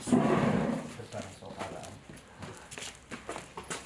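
Rubber knee pads and sandals scuffing and knocking on a floor as a person moves along on his knees. There is a louder scrape in the first second, then scattered lighter scuffs and taps.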